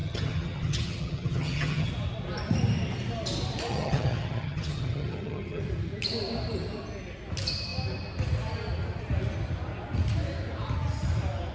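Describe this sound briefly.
Basketball bouncing on a hardwood gym floor at irregular intervals, with a few short high squeaks and players' voices, all echoing in a large gym.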